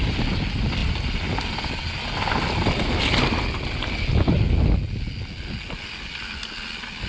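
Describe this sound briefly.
Mountain bike riding down a dirt trail: wind rumbling on the camera microphone over tyre noise and the rattle of the bike, with scattered knocks.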